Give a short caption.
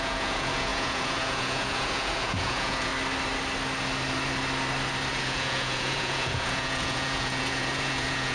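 Steady, fairly quiet hum and hiss of room tone, with two faint, brief knocks.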